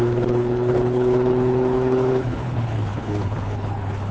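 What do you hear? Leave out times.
Vauxhall Cavalier GSi 4x4's 3.0 V6 engine, fitted with tubular manifolds and a 2.5-inch exhaust, pulling hard under acceleration, its note rising steadily in pitch.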